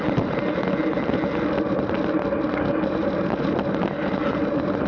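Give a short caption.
Road bicycle rolling at about 22 mph, heard through a camera mounted on the bike: a steady hum of tyre and wind noise with a constant low drone, and rapid, irregular clicks and rattles from the bike and road surface.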